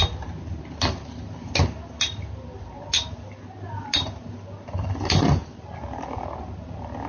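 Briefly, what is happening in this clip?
Two metal battle tops (Beyblades) spinning in a plastic stadium and clashing.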